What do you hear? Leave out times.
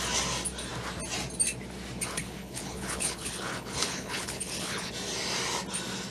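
A person breathing hard and panting, with animal-like snorts, over rustling and a few sharp clicks.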